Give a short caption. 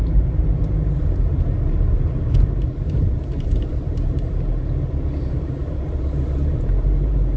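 Car engine and road noise heard from inside the cabin while driving slowly, a steady low rumble that shifts a couple of times as the speed changes.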